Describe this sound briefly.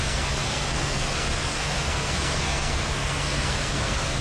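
Escalator running, a steady rushing noise with a low hum.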